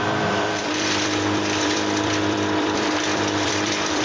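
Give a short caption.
Tracked wood chipper's engine running steadily under load as brushwood is fed through.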